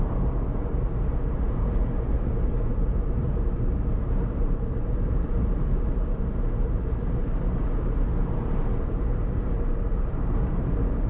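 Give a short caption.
Steady low rumble of road and engine noise from a Suzuki Alto driving along a highway, heard from inside the car.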